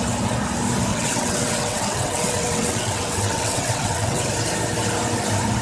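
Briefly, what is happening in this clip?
Factory machinery running steadily: a constant motor hum with several steady tones over an even hiss, unchanging throughout.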